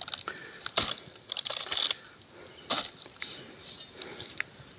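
Oil palm fruit bunches being speared with a metal loading pole and pitched up onto a truck: sharp thuds about once a second, the loudest about a second in, over a steady high drone of insects.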